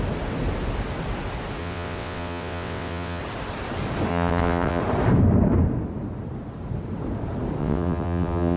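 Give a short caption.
Thunderstorm: steady rain with several rolls of thunder.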